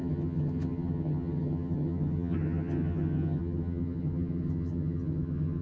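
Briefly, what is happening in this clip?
Jet airliner cabin noise at a window seat over the wing in flight: a steady low rumble of engines and rushing air, even in level throughout, with a few faint ticks.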